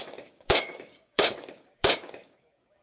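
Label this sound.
pistol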